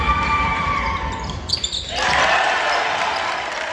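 Basketball game in a school gym: ball bouncing and players moving on the hardwood amid shouting from the crowd. There is a held high shout early on, and the noise swells sharply about two seconds in.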